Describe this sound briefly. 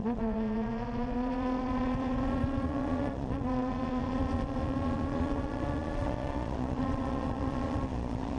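Honda CBR600RR's inline-four engine heard from on the bike.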